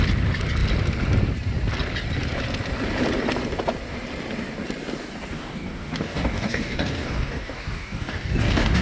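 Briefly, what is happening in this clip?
Riding noise of a mountain bike on a dirt singletrack: wind buffeting the camera microphone, tyres on dirt and the bike rattling over bumps.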